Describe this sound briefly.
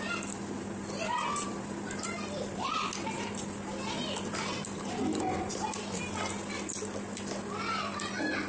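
Background voices, children's among them, calling out now and then over a steady low hum.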